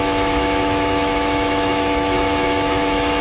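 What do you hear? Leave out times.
Steady electrical hum made of several fixed tones over a faint hiss.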